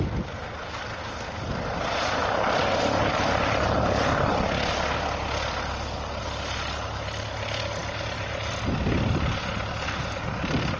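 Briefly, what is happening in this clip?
Piper PA-28 Cherokee's piston engine and propeller running at low power as the light aircraft taxis and turns, a steady drone.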